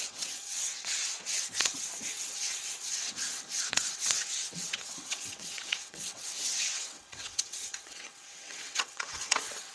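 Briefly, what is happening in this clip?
Hands rubbing the back of a sheet of paper laid on a gel printing plate, burnishing it to take up the print.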